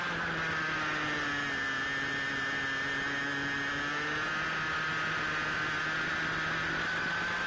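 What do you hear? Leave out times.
Two-stroke 125cc TAG go-kart engine at racing speed, loud and close, its pitch dropping and climbing again several times as the kart slows for corners and accelerates out of them.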